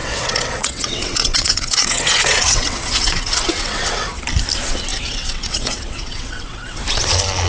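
Scattered light clicks and small metallic rattles of fishing tackle being handled: a baitcasting rod and reel with a lure on the line.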